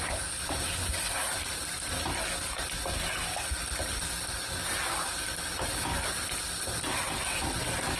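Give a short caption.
Wooden spatula stirring and scraping through a wet potato-and-egg curry in a non-stick frying pan on high heat, with irregular clicks and scrapes against the pan over a faint steady sizzle.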